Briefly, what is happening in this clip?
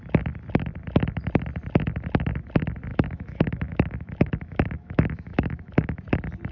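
Footfalls jogging on a treadmill, landing in an even rhythm on the moving belt, with a steady low hum from the machine underneath.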